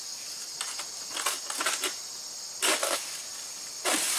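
Oil palm harvesting sickle (egrek) on a long pole being pulled through the palm crown: a series of short rustling, scraping crackles from the blade and fronds, the loudest near the end. A steady high insect buzz runs underneath.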